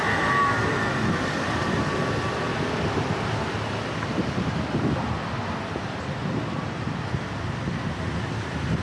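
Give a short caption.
Steady city road traffic noise: cars and motorbikes running and passing through a busy intersection.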